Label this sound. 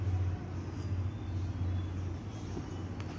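ambient noise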